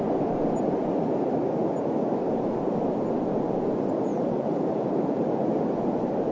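Steady, low, muffled wind noise, an even rush without distinct gusts, with a few faint high chirps now and then.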